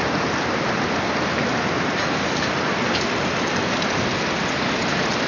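Steady rushing of running water, an even hiss that holds level throughout.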